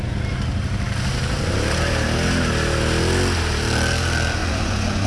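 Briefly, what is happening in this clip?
ATV engine running and revving as it drives through deep mud ruts and water, its pitch rising and falling with the throttle.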